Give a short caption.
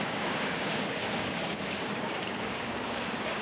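Freight cars of a long mixed freight train rolling past at close range: a steady, loud noise of steel wheels on rail, with clacks over the rail joints.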